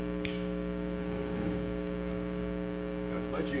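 Steady low electrical hum, the mains hum of the sound system heard in a pause in the sermon, with a faint click about half a second in.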